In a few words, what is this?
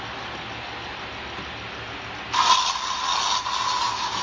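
machine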